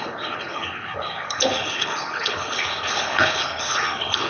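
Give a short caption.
Eating noises of a person eating rice by hand: scattered sharp, wet clicks and smacks while chewing.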